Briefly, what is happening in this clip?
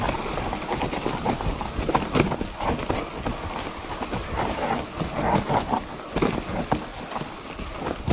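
Mountain bike rattling and clattering over rocks and roots on a fast descent, with dense irregular knocks from the chain, suspension and frame. Wind rumbles on the camera's microphone throughout.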